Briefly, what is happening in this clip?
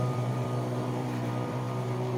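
1979 Kirby Tradition upright vacuum cleaner running on carpet, a steady motor hum with a few steady higher tones.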